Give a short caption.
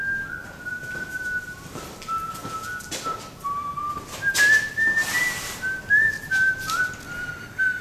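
A person whistling a tune over light clicks of metal parts being handled.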